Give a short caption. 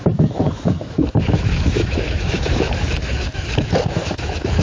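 Small waves slapping and sloshing irregularly against the hull of a plastic fishing kayak.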